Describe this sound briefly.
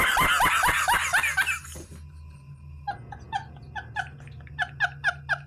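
A man's hysterical laughter.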